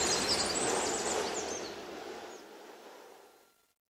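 Outdoor background noise with faint high chirps in the first second or so, fading out steadily to near silence about three seconds in.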